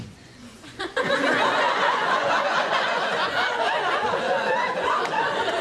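Sitcom studio audience laughing loudly, breaking out about half a second in and holding steady.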